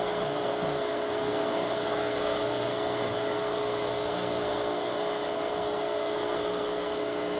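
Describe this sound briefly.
Pressure washer running steadily while its foam cannon sprays soap foam onto a car: a constant motor hum under a steady spray hiss.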